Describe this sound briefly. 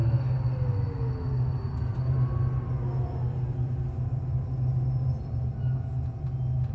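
Alstom Metropolis metro train pulling out of a station and running on through a tunnel: a steady low rumble of wheels on rails.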